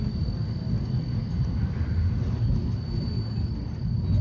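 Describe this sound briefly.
Inside a Vienna tram as it pulls away and runs along the track.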